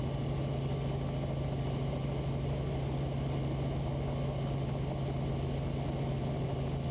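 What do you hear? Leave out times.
Robinson R44 Raven II helicopter in steady cruise flight, heard from inside the cabin: a loud, even drone of engine and rotors with a strong low hum, unchanging throughout.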